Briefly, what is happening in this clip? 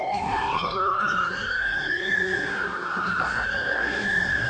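Ambulance siren wailing: a quick rise in pitch.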